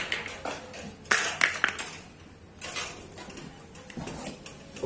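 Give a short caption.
A 20-inch Phoenix bicycle being lifted out of its cardboard shipping box: cardboard scraping and rustling with metal clinks and rattles from the frame, rear rack and spokes, in irregular bursts.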